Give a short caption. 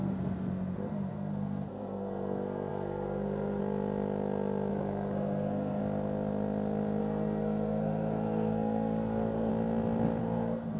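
Honda CB125R's single-cylinder four-stroke engine running through a LeoVince LV ONE Evo aftermarket exhaust while the bike is ridden.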